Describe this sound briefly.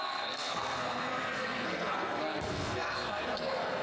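Game play in a basketball gym: a basketball bouncing and sneakers giving short high-pitched squeaks on the hardwood floor, with indistinct shouts from the players, all echoing in the large hall.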